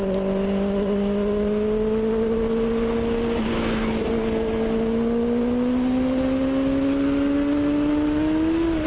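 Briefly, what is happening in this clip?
Kawasaki Ninja ZX-4RR's 399 cc inline-four, fitted with an aftermarket Austen Racing muffler, running at high revs under way.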